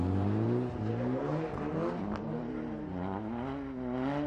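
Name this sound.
rally car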